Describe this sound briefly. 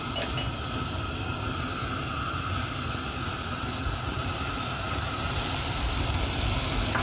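Wire whisk stirring a thin sugar-and-cornstarch mixture in a stainless steel saucepan.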